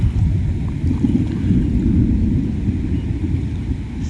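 Wind buffeting the microphone: a loud, uneven low rumble with little else above it.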